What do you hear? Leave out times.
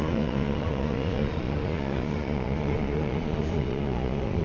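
Interior running noise of a Downtown Line C951 metro train in a tunnel.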